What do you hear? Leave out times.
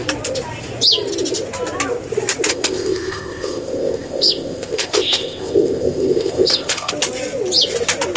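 A flock of white domestic pigeons cooing continuously in a loft, with many sharp clicks mixed in.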